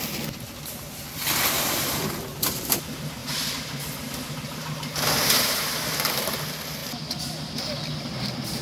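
An engine running steadily on a concrete-pouring site, with two rushes of gritty noise, about one and a half seconds in and again about five and a half seconds in, the second as wet concrete slides out of a hoist bucket into wheelbarrows.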